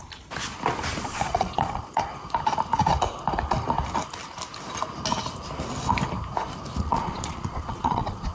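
German Shorthaired Pointer puppy gnawing a hard antler-shaped chew toy: irregular sharp clicks and scrapes of teeth on the toy, starting about half a second in.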